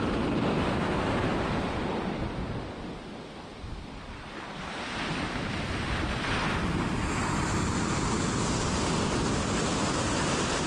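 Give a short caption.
Ocean surf breaking and washing up a sand beach in two long surges, easing off in between, with wind buffeting the microphone.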